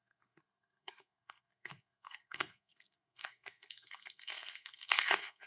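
Upper Deck Artifacts foil card pack being handled and torn open by hand, crinkling and crackling. The sounds start about half a second in, come thicker from the middle on, and the loudest crackles come near the end.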